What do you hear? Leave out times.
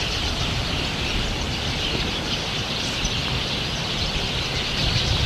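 Many small songbirds chirping and chattering continuously in a tree.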